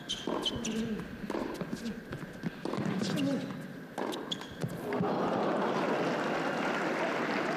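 Tennis ball struck back and forth by rackets in a rally on an indoor hard court: sharp pops every second or so. About five seconds in, the point ends and crowd applause rises.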